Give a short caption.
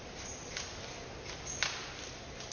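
Bullet tree being pruned.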